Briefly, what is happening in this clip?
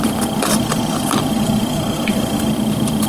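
Light clicks and taps from hands pressing Play-Doh into a plastic fruit mold.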